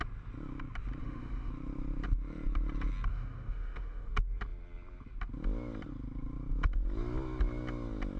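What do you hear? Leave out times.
SSR 150 pit bike's single-cylinder four-stroke engine, heard from a helmet camera, revving up and dropping back again and again as it is ridden on a dirt track, with clattering over the top.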